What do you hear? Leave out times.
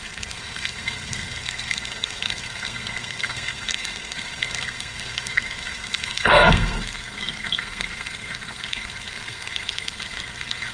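A cat meowing.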